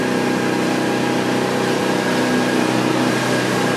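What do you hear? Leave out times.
The engine of a Hardy Navigator motor boat runs steadily under way, heard from inside the wheelhouse.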